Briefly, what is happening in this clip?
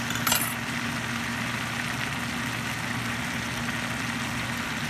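Layers of fried eggplant, potato and meat sizzling steadily in a pot on a hot electric stove, over a steady low hum.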